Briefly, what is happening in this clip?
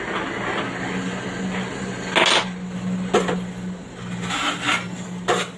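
Hand tools clinking and knocking against hard surfaces during tile work: a few sharp clinks.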